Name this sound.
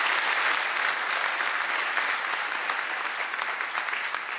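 applause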